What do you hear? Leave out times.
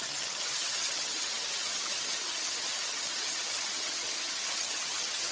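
A small waterfall splashing down stepped rock ledges into a rocky stream, making a steady, even rush of falling water.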